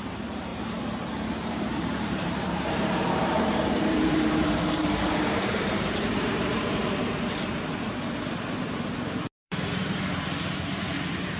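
Steady outdoor background noise with a low hum, swelling louder in the middle, with a brief cut-out about nine and a half seconds in.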